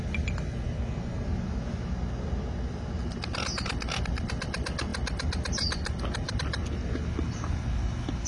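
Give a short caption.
Parrot chicks begging for food: three bouts of fast, rhythmic chattering pulses, with short high chirps in between.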